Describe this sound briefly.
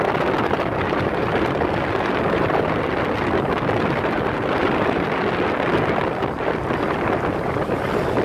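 Steady wind rushing over the microphone of a camera on a moving motorcycle.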